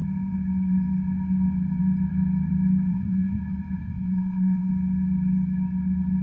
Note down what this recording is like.
a discarded empty glass bottle sits in the grass alongside the ruined staircase. all recordings on this spot were made within a few square meters' radius.